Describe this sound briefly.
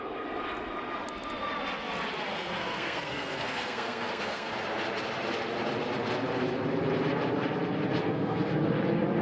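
A pair of BAC Strikemaster jets flying past, their Rolls-Royce Viper turbojets whining and roaring.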